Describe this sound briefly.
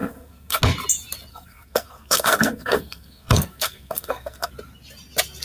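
A basketball hitting the hoop and bouncing on the ground.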